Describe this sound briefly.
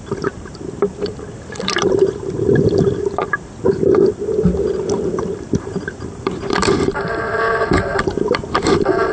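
Underwater ambience picked up by a camera below the surface: water moving and gurgling, with scattered sharp clicks and knocks.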